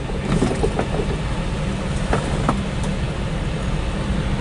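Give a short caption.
Cabin sound of a 1977 Volkswagen Sunliner campervan on the move: its rear-mounted air-cooled flat-four engine running with a steady low drone, with a few faint clicks.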